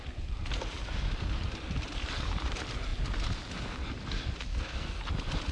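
Wind buffeting a GoPro's microphone as an electric mountain bike is ridden fast along a woodland dirt trail, with tyre and trail noise from the bike underneath.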